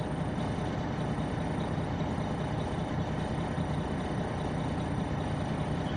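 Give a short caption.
2002 MCI D4500 coach's Detroit Diesel Series 60 inline-six diesel running steadily, heard from inside the bus, with an even, unchanging engine pitch.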